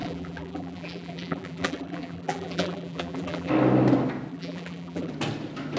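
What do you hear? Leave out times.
Chess pieces being set down and moved on boards around a tournament hall: scattered light clicks and knocks, over a steady low hum.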